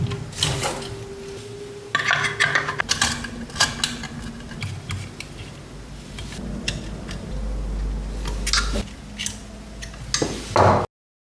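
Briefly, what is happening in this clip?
Small metal tools and parts of a metal model car kit clicking and tapping as a wheel nut is done up with a small nut driver and screws are turned with a hex key.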